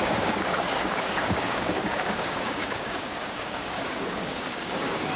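Heavy, steady rain pouring down.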